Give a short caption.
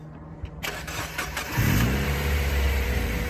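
2003 Mazda Miata SE's 1.8-litre four-cylinder engine, fitted with an open cone air filter, cold-started.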